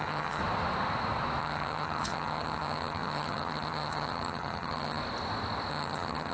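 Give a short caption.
Backyard ambience.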